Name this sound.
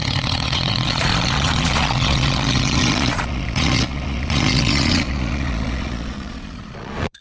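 tractor engine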